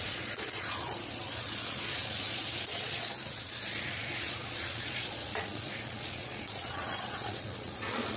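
Boneless chicken pieces sizzling in masala in a metal kadai as a spatula stirs and turns them, scraping and knocking against the pan several times, the sharpest knock about two and a half seconds in. The chicken has just gone into the fried spice paste.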